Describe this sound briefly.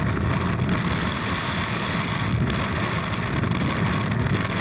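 Loud, steady rush of freefall wind buffeting a skydiver's body-mounted camera, a deep roar without pauses.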